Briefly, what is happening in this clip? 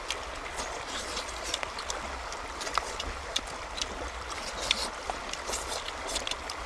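A shallow stream rushing steadily over rocks, with scattered small clicks.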